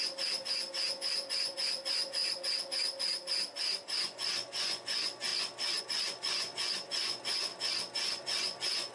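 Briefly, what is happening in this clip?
Wohlhaupter UPA 5 boring and facing head turning in a milling machine, its single-point tool facing the round surface of a cross slide.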